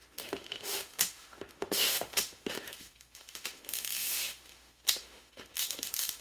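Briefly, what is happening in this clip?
Cellophane bag crinkling and double-stick tape being pulled and torn from a small hand dispenser, in irregular rustling bursts.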